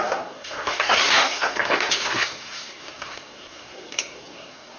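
A metal drink can set down hard on a wooden desk with a single sharp knock. Then comes a busy stretch of rustling and clattering as paper and a pen are handled, followed by a few small clicks.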